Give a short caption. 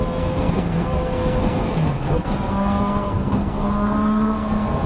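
Motorcycle engine under hard acceleration, its pitch climbing with the revs and dropping sharply at each upshift, several times over, above a steady rush of wind and road noise.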